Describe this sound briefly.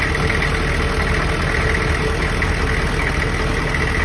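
Steady mechanical drone with a faint, constant high whine above it, holding an even level with no breaks.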